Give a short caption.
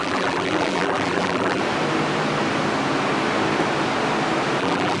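Steady, even rushing noise with a faint low hum, like a fan or blower running without change.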